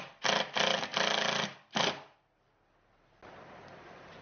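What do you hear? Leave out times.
Cordless impact driver driving screws into a speaker cabinet's handle plate, run in many short trigger bursts with a whirring whine, in three runs separated by pauses.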